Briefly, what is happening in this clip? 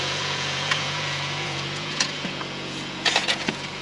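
Car engine idling with a steady low hum.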